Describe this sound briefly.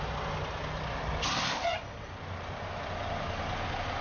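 Diesel engine of a 2013 International ProStar semi tractor idling.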